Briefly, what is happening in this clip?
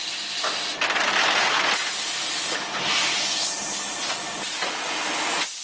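Pneumatic vacuum forming machine for plastic cups running with a steady mechanical noise.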